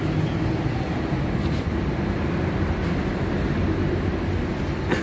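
Steady low rumble of street traffic, with a faint steady hum.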